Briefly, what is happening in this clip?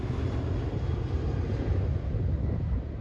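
Jet airliner taking off.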